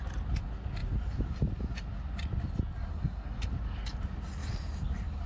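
A steady low rumble, with scattered light clicks of shellfish shells knocking together as they are picked out of a pan.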